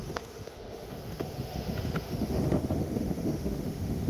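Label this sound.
noise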